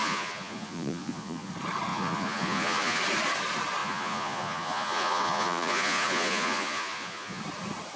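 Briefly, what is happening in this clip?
Small sea waves breaking and washing up a sandy beach.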